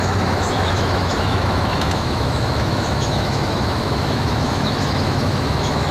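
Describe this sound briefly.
Outdoor field ambience: a steady high insect drone with scattered short bird chirps over a low steady rumble.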